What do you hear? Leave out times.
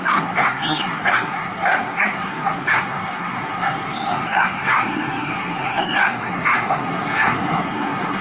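A dog barking in short, sharp barks, repeated irregularly, sometimes two or three in quick succession, over a steady hum of freeway traffic.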